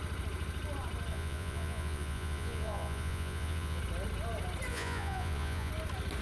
鎮安宮, 頭城鎮竹安里 - In the temple plaza
In the temple plaza, Traffic Sound, Children are playing basketball
Sony PCM D50+ Soundman OKM II